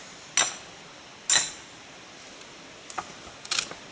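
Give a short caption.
Hammer striking a splitting wedge to cleave a hazel rod lengthways.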